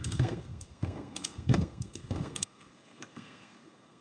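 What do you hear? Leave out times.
Footsteps crunching in fresh snow.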